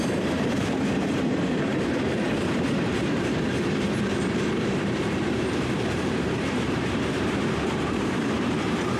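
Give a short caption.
Freight train rolling past: the wheels of boxcars, tank cars and covered hopper cars clatter over the rail joints in a steady, loud stream of noise.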